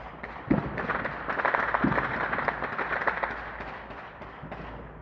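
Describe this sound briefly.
Fireworks.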